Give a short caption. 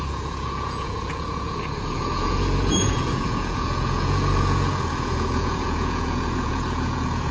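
Crane Carrier garbage truck's diesel engine running at low speed as the truck drives off and circles back.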